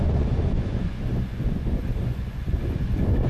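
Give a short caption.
Wind buffeting the microphone, a low rumble that rises and falls in gusts, with a compact tractor's engine running beneath it.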